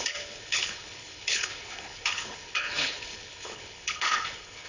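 A spatula stirs shredded chicken in a hot pan: repeated scrapes and knocks against the pan, about one every half to one second, over a steady sizzle of the chicken frying with its seasoning.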